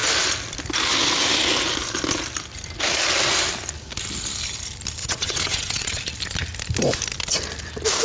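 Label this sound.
Lego bricks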